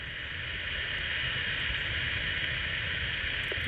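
Steady static hissing from a Retevis RA86 GMRS mobile radio's speaker with the squelch open after the other station's reply, cut off abruptly near the end as the squelch closes.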